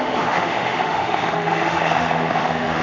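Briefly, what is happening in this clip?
A 1981 Cessna 172 Skyhawk's four-cylinder Lycoming engine and propeller run at full power as the plane climbs out on a go-around after an aborted landing.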